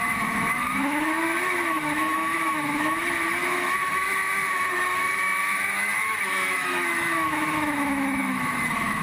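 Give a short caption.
Motorcycle-engined car-cross buggy at racing speed on a dirt track, heard from inside the cockpit: the engine revs climb on each straight and fall away into each corner, over and over, under a steady rush of wind and gravel.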